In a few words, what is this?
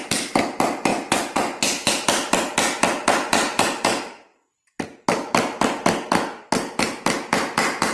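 hammer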